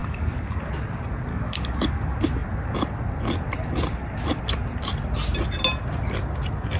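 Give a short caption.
Close-up eating sounds: chewing and biting into beef ribs and bread.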